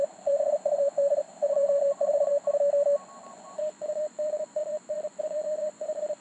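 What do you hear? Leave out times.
Morse code (CW) tones from a Mountain Topper MTR4B QRP transceiver: two stations' keyed dots and dashes at slightly different pitches, one clearly louder, trading a contest exchange of calls and serial numbers.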